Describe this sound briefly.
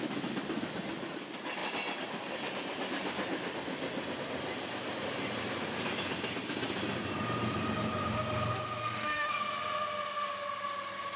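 Open-top hopper cars of a long unit freight train rolling past.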